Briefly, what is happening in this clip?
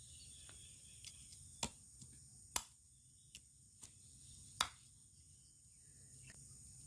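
Night insects, crickets among them, chirring steadily at a high pitch.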